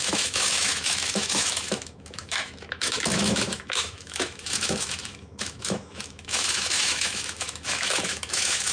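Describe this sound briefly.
Baking paper crinkling and rustling as it is handled and folded in a baking dish.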